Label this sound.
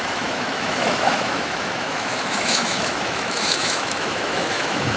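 stream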